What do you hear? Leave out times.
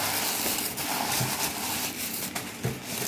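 Handling noise from a Skechers Arch Fit foam clog being turned over in a cardboard shoebox.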